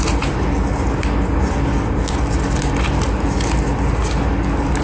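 Ribbon rustling and crinkling in the hands as strands are crossed and pulled tight, giving scattered light clicks over a steady low hum.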